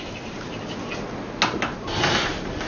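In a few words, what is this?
hand plane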